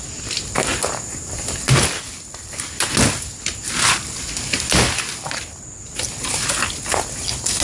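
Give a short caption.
Machete slashing through undergrowth.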